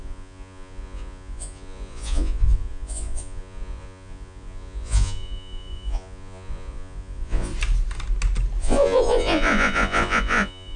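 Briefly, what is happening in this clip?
Computer keyboard keys and mouse buttons clicking now and then, over a low electrical hum. Two brief pitched passages break in.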